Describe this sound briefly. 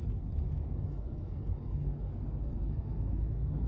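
Car driving along a road.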